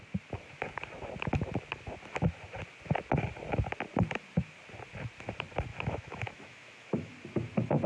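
Handling noise from a phone held close: irregular knocks, taps and rubbing on the microphone as it is moved about and gripped, in clusters with short gaps.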